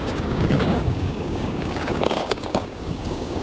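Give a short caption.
Wind buffeting the microphone over sea waves washing against the rocks.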